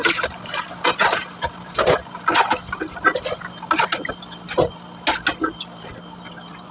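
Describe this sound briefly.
Hot oil crackling and popping in a wok as fried dough balls are stirred and scooped out with a slotted metal spoon.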